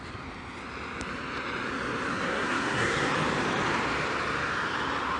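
Road traffic passing close by: a van and a car drive past on asphalt. The tyre and engine noise swells to a peak about halfway through, falls slightly in pitch and fades toward the end.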